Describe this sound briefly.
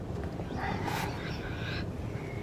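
Soft whispering and quiet voice sounds in short, broken bits.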